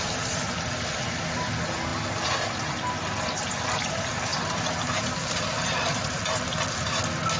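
Beaten eggs sizzling in hot oil in a stainless wok as they are scrambled with chopsticks: a steady sizzle with scattered small crackles.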